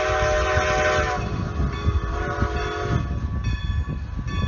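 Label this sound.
steam whistle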